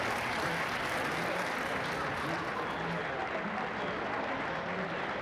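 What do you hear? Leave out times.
Audience applauding steadily at the close of a plucked-string ensemble piece.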